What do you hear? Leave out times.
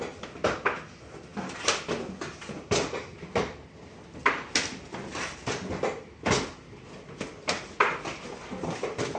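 Manual screen printing.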